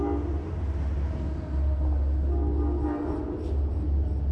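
Amtrak passenger train arriving at the station under a steady low rumble. Its horn sounds a held chord that cuts off about half a second in, and fainter pitched tones come again around three seconds in.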